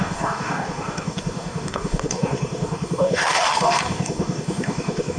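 A small boat engine running steadily with a fast, even putter. A brief loud rush of noise cuts across it about three seconds in.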